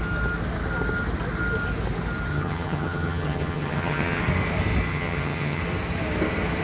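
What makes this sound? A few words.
backup alarm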